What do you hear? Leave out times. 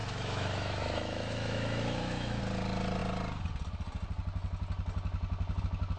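Arctic Cat ATV engine running as the quad creeps forward, its revs rising and falling.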